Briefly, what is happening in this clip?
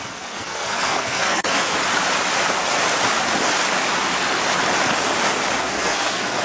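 Sea water rushing and hissing along a sailboat's bow as it moves under way, with wind buffeting the microphone.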